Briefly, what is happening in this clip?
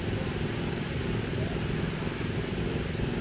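Running noise inside a K-set double-deck electric suburban train carriage under way: a steady rumble of wheels on the rails.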